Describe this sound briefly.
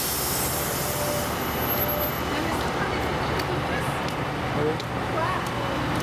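Detroit Diesel 6V92TA two-stroke diesel engine of a Novabus Classic city bus running steadily as the bus drives up and past.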